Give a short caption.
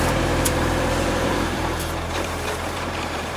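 A sailboat's auxiliary engine idling with a steady low hum during docking.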